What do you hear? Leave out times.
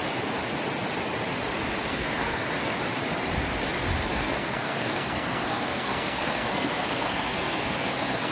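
Mountain stream rushing over rocks and small rapids: a steady, even rush of water.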